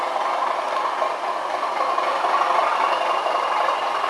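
Factory-fitted DCC sound decoder in a Bachmann OO-gauge Class 37 model diesel locomotive playing its diesel engine sound through a newly fitted Roads and Rails 25x25x7 Megabass speaker. The engine sound is a steady growl as the model runs along the track.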